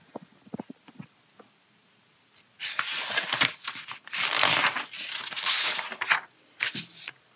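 Paper instruction booklet being handled and its pages turned: a few light taps, then about two and a half seconds in two long papery rustles as a page is swept over, and a shorter rustle and a tap near the end.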